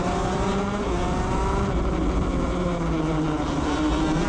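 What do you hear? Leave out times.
Shifter kart's 125cc two-stroke engine heard onboard at racing speed, its pitch climbing as it pulls through the gears and dropping again on braking and downshifts for each corner.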